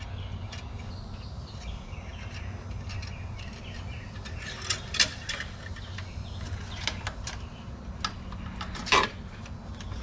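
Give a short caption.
Engine oil dipstick being slid into and drawn out of its metal tube and wiped with a shop towel: a few sharp metal clicks and taps.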